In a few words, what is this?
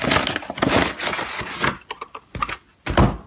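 plastic wrapping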